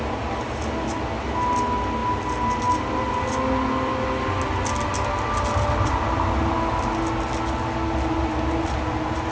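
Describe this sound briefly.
Diamond Edge straight razor scraping through lathered whiskers on the upper lip: faint, irregular scratchy strokes.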